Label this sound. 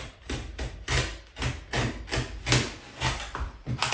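utility knife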